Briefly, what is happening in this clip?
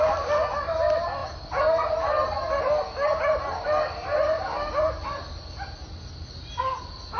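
Pack of beagles baying on a rabbit's trail.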